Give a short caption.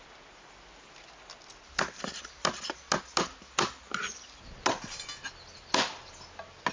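Meat cleaver chopping a cooked whole chicken into pieces.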